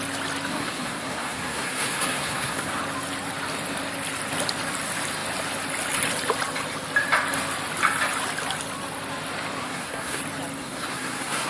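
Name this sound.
waves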